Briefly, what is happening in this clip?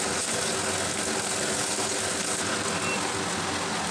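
Onions and crushed garlic sizzling steadily in hot mustard oil in a cast-iron kadai, with a few faint scrapes of a silicone spatula stirring.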